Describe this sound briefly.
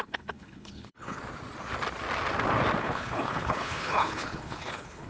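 Wind rushing over the microphone with road and engine noise from a moving motorbike.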